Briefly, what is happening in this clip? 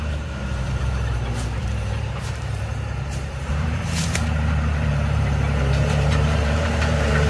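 John Deere 3350 tractor's diesel engine running steadily as it pulls a disc harrow through the soil.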